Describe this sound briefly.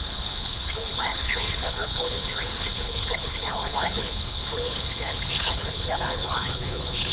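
Steady, high buzzing chorus of late-summer insects.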